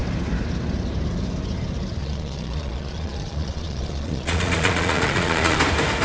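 Steel roller-coaster train running on its track. A low rumble gives way, about four and a half seconds in, to a louder, denser rattling hiss as a train rolls along the track close by.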